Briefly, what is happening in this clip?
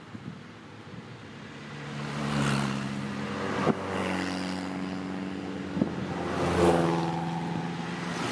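A procession of classic Renault cars driving past one after another, about ten in all. Each engine swells as it nears and fades away.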